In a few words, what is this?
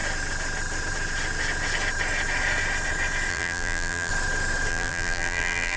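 airbrush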